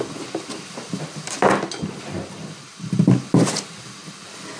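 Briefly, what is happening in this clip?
Chef's knife working a peeled squash on a plastic cutting board.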